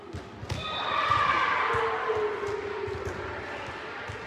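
Volleyballs bouncing and slapping on a hardwood gym floor, with the knocks echoing in the hall. About a second in, a loud drawn-out call or shout rings out and slowly falls in pitch over a couple of seconds.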